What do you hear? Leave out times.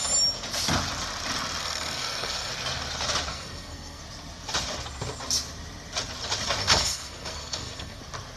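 Automated side-loader garbage truck running, its engine rising in pitch as it pulls up to the carts.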